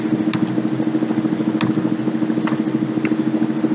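A few separate computer keyboard keystrokes, chord names being typed into a score, over a steady low droning hum.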